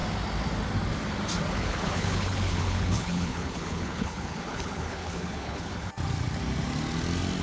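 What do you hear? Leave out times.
Street traffic: motor vehicle engines running steadily over road noise.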